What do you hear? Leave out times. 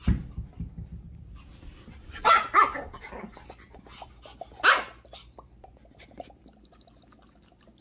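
Pomeranian barking in short, sharp, high yaps.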